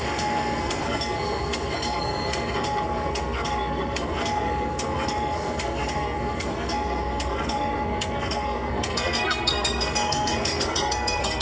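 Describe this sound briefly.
Train running along the track, heard from the front of the train.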